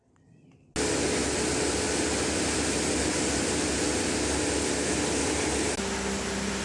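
Motorised grain-processing machine running loud and steady, a rushing noise over a constant hum, as grain pours from its chute into a bucket. It cuts in suddenly about a second in, and its hum shifts slightly in pitch near the end.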